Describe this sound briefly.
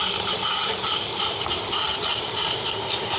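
Roundhouse Silver Lady 16mm-scale live steam locomotive hissing steam.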